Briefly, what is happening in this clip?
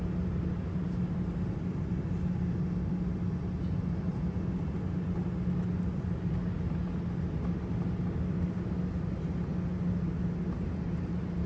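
Steady cabin noise inside a Boeing 787-9 jet airliner: engine and airflow rush with a constant low drone that holds an even level.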